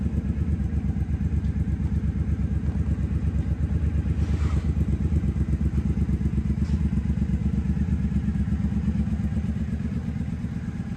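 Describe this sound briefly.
Triumph America 865cc parallel-twin engine idling with an even, rapid exhaust pulse.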